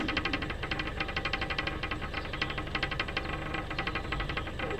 storkow: am kanal - the city, the country & me: vibrating electrical pillar box nearby the lock of storkow
vibrating electrical pillar box, two boys throwing stones on the ice of the frozen canal
the city, the country & me: february 26, 2011
26 February, ~17:00